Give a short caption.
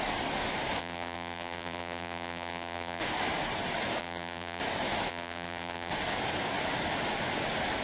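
Waterfall rushing, a steady dense roar of falling water.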